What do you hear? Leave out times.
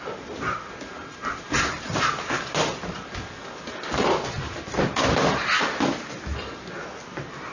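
Boxing gloves smacking on gloves and headgear during sparring: about half a dozen sharp hits.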